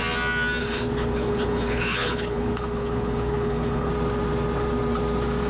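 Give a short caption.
Ridgid benchtop jointer switched on.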